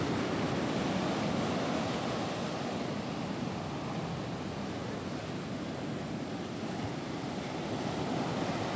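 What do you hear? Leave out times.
Surf breaking and washing up the shore.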